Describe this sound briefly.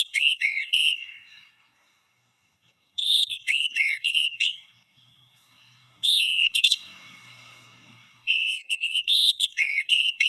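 Oriental magpie-robin singing in full voice.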